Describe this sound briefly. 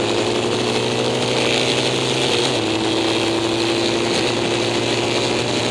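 Racing sidecar's engine heard from onboard under hard acceleration: its pitch climbs steadily.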